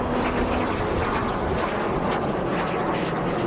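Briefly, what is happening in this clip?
Canadair CT-114 Tutor jet trainers, each driven by a single turbojet, in flight: a loud, steady jet rush with no sharp breaks.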